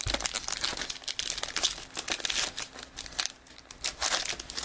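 Foil trading-card pack wrapper crinkling and crackling as it is handled and opened by hand.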